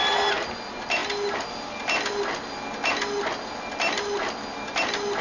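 Epson Stylus 740 inkjet printer printing a photo. The print-head carriage shuttles back and forth about once a second, each pass marked by a sharp click and a short hum.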